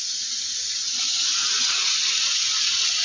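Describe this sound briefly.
Sweet corn kernels sizzling in butter in a hot nonstick pan, a steady hiss, as lemon juice is squeezed over them.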